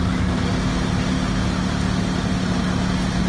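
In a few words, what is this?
hum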